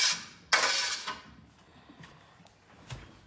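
Two short scraping, rustling strokes about a second apart as a hand tool drags steamed spent sage out of a stainless-steel distillation tank, then a few faint clicks.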